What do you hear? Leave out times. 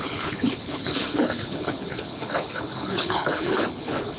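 Spicy instant noodles being slurped off chopsticks and chewed: several short wet slurps.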